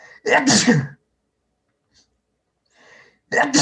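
A person sneezing twice, each sneeze preceded by a short, faint intake of breath: the first about half a second in, the second near the end.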